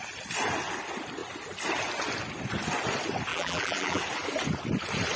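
Water splashing and churning in shallow floodwater as a bamboo fish trap (polo) is plunged in and lifted and hands grope inside it. The splashing comes in repeated surges.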